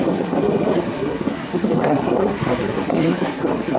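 Grand Geyser erupting: a loud, steady rushing of water jetting up and splashing back down into its pool.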